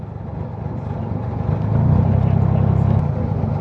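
Narrowboat diesel engine running with a steady low hum, growing louder about two seconds in.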